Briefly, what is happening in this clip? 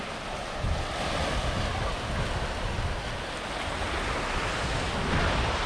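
Small waves breaking and washing on the shore, with wind buffeting the microphone in uneven gusts.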